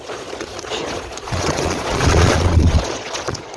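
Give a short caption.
Leafy bushes and branches rustling with handling noise as a person pushes through undergrowth.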